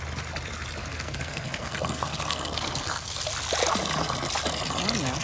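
Hot spring water pouring from a pipe into a stone soaking tub, a steady splashing pour that grows louder from about two seconds in.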